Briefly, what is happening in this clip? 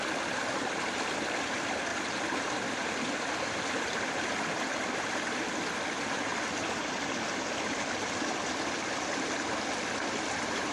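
River water flowing steadily over rocks and through a shallow riffle: an even, continuous stream sound.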